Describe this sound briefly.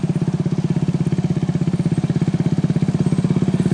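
Quad bike (ATV) engine running at a steady note in the distance, slowly growing louder as the quad comes closer.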